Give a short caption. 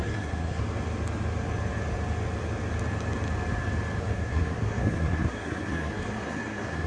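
Fire truck's diesel engine running steadily, a low rumble with a thin steady high whine over it.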